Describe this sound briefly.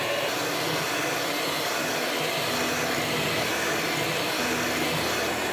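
Electric hand mixer running steadily with twin wire beaters, whisking a butter-cookie batter in a glass bowl.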